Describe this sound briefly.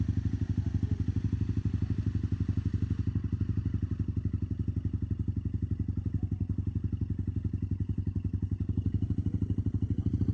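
Small dual-sport motorcycle engine idling with an even, rapid putter just after starting.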